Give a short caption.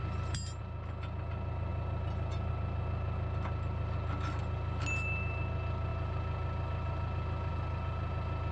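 Tractor engine idling steadily.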